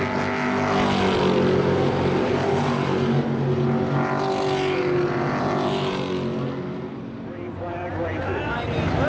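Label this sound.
race car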